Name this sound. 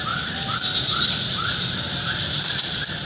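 cow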